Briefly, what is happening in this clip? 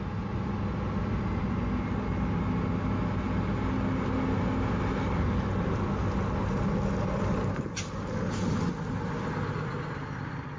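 Diesel transit bus engines running under load.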